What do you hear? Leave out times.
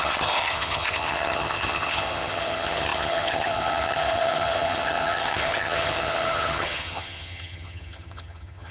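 Ryobi 15-amp electric log splitter running, its motor and hydraulic pump giving a steady whine as the ram drives a notched log into the wedge.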